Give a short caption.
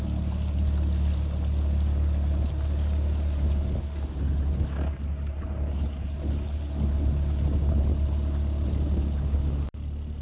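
Outboard motor on a small aluminium fishing boat running steadily under way.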